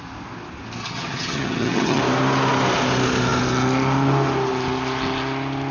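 Rally car's engine running hard at a steady pitch as it slides through a gravel corner, growing louder from about a second in as it approaches. A hiss and patter of gravel is thrown up by the tyres.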